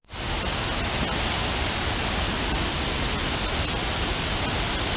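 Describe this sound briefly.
Steady rushing roar of a river waterfall.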